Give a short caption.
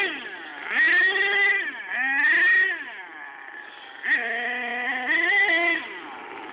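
Radio-controlled car's motor whining up and down in pitch in several short bursts of throttle, easing off briefly between them.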